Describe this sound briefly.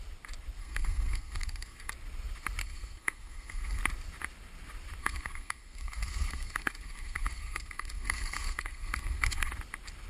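Skis scraping and hissing over packed, chopped-up snow through a run of turns, the hiss swelling and fading with each turn, with a couple of sharp knocks from bumps. Wind rumbles on the head-mounted camera's microphone throughout.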